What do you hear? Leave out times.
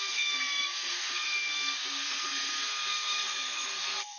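Handheld electric router running on a flattening sled, cutting across a wooden slab: a steady high motor whine whose pitch sags briefly a few times.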